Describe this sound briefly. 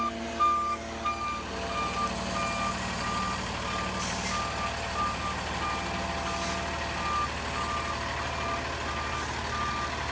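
Road-patching truck's engine running steadily.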